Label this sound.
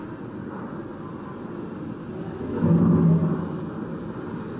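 ambience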